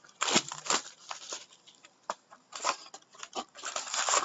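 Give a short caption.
Plastic shrink wrap being torn and crinkled off a trading-card hobby box.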